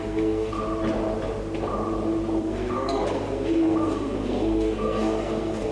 Ackerstraße, Wedding, Berlin, Deutschland - Ackerstraße, Berlin - Waiting for the mass in Buddhist temple Fo-guang-shan
Ackerstraße, Berlin - Waiting for the mass in Buddhist temple Fo-guang-shan.
[I used an MD recorder with binaural microphones Soundman OKM II AVPOP A3]